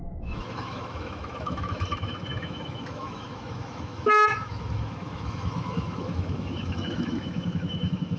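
One short, loud horn honk about halfway through, over the steady low rumble of a motorcycle riding in road traffic.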